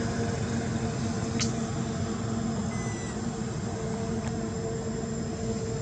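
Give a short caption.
A motor vehicle engine running nearby.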